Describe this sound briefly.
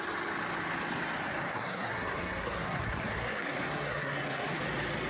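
Case 125 tractor's diesel engine idling steadily, a low even hum.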